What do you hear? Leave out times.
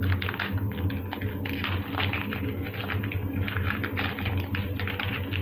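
Pokémon trading card booster pack being opened and its cards handled: a quick, irregular run of small crackles and rustles over a steady low hum.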